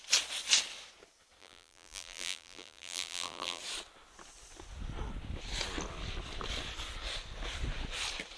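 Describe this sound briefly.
Close rustling and crackling as sheep move over dry fallen leaves with their wool brushing the phone.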